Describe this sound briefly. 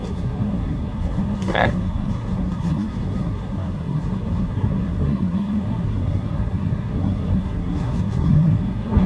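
Tesla cabin road noise while driving on city streets: a steady low rumble of tyres and road.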